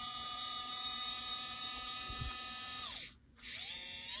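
The open-frame electric motor of a 1950s Penn Line HO-scale GG1, freshly oiled, running on test with a steady high whine. About three seconds in the power is cut: the whine falls in pitch and stops, then it starts again and rises back up to speed.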